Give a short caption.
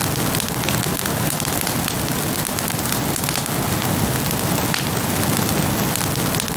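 Fire crackling: a continuous irregular run of sharp pops and snaps over a steady low rush of burning.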